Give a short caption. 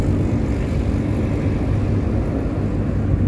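Road and engine noise heard from inside a moving car.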